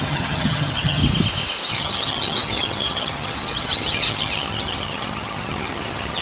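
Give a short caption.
Sedge warbler singing in a reedbed: phrases of rapid chattering trills and short rising notes.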